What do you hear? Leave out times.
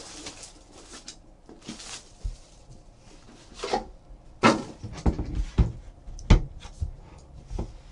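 Hands handling a sealed trading card box: the plastic shrink-wrap peeled and crinkled off, the box's hinged lid opened and the inner box lifted out and set down, giving scattered taps, rustles and knocks.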